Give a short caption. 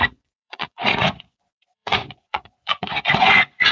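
Irregular knocking, clattering and scraping as the dismantled parts of a rusty vintage Tonka toy van are handled, shifted and set down on a wooden workbench. The parts are the plastic interior tub and rusty pressed-steel pieces.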